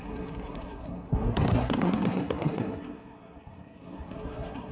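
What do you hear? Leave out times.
Aerial firework shells bursting overhead.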